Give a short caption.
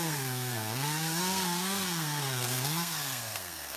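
Stihl 018 two-stroke chainsaw cutting brush.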